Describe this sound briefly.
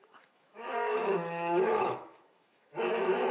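Male lion roaring: a bout of about eleven calls, the first few long and full.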